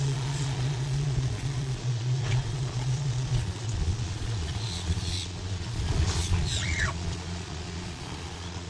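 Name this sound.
engine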